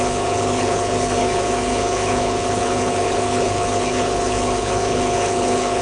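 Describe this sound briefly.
Aquarium filter pump humming faintly and steadily, with no change throughout.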